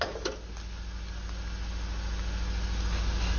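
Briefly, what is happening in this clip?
APAI Autocard HS heat seal header card machine running.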